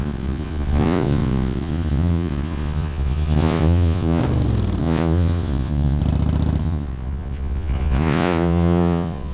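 Large cruiser motorcycles riding past and pulling away, their engine notes rising and falling several times as they accelerate through the gears. The loudest rev comes near the end.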